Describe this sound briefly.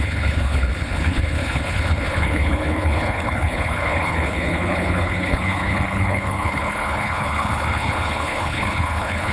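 Formula Mazda race car's rotary engine at full racing load, heard from on board. Its pitch climbs in long pulls and drops back at each gear change or lift, about half a dozen times, over a steady low rumble of wind and road noise.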